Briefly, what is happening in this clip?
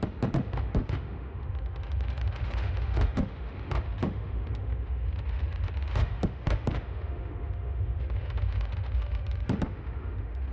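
Aerial firework shells bursting in an irregular string of sharp bangs, some coming in rapid clusters, over a steady low rumble.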